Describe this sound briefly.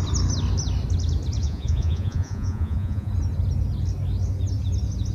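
Small songbirds chirping in quick high trills, in two main bursts with fainter calls between, over a steady low outdoor rumble.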